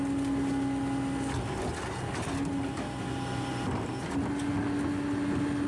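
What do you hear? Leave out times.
Hino/New Way mini rear-load garbage truck working its hydraulics: a steady high drone from the engine and packer pump while a cart is tipped into the hopper and the load is compacted, with much crackling and crunching of trash being crushed.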